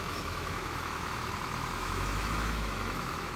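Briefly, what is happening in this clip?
Thaco Forland dump truck's diesel engine running while the tipper bed lowers.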